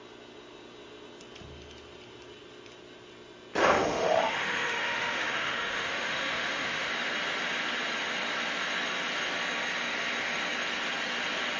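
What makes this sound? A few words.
lathe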